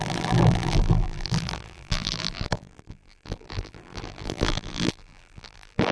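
Close handling noise on an action camera as it is taken off a bicycle frame mount: rubbing and rustling at first, then a run of small clicks and scrapes, with one short louder scrape near the end.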